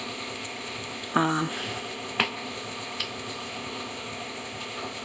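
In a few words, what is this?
room tone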